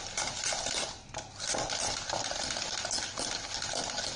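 Hand wire whisk beating ghee and powdered sugar in a stainless steel bowl, its wires clicking and scraping against the steel in quick strokes, with a brief lull about a second in. The mixture is being creamed until fluffy.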